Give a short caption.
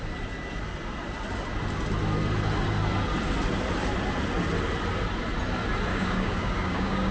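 Busy city street noise.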